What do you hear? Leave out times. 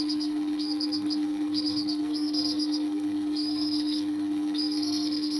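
Young domestic chicks peeping continuously in quick, high-pitched calls.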